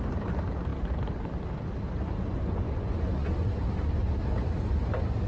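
Metro station escalator running: a steady low rumble, with a few sharp clicks near the end.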